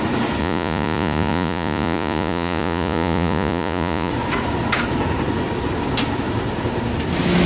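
Steady mechanical rumble of industrial machinery, with a few light knocks around four and a half and five and a half seconds in. Near the end it gives way to a louder steady hum.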